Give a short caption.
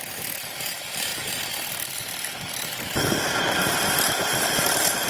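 Wood lathe spinning a burl wood and epoxy blank while a turning gouge cuts it: a continuous rough, rattling scrape of the tool over the motor's run, with shavings flying off.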